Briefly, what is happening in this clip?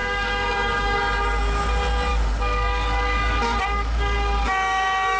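Car horns held down almost without a break, several steady tones overlapping.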